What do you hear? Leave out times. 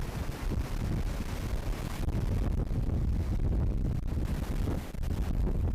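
Strong wind buffeting the microphone in a loud, continuous low rumble, over wind-driven lake waves rushing and splashing past a wooden dock.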